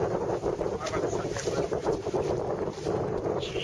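Strong wind buffeting the microphone in uneven gusts, over the rush of choppy water around a boat.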